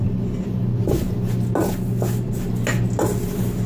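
Metal spoon clinking and scraping against a stainless steel mixing bowl while stirring chopped herbs: about six sharp clinks at uneven intervals, the loudest near the middle.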